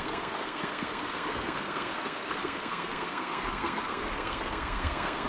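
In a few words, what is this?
river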